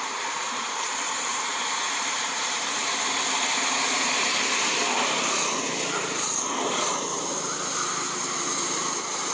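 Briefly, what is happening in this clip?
Steady outdoor forest ambience: an even background hiss, with faint high insect tones at times.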